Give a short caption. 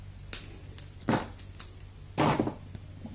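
Lego Technic plastic parts clicking as they are pulled apart by hand and set down on paper: irregular small clicks.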